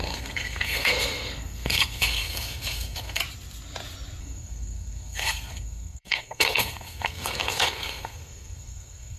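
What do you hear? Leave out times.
Cricut transfer tape being peeled from its gridded backing sheet in short crackly tearing rasps, with plastic film crinkling as it is handled.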